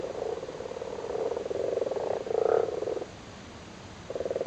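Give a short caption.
Common frogs calling in a spawning chorus.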